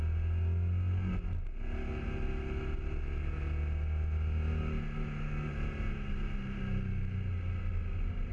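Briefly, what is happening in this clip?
BMW motorcycle engine heard from a camera mounted on the bike while riding, its note rising and falling with throttle and gear changes.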